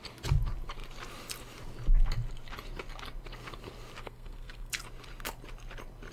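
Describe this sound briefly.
Close-up crunching and chewing of crispy fried chicken, with many small crackles as the crust is bitten.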